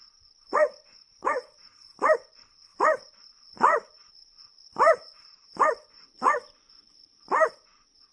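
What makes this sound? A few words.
dog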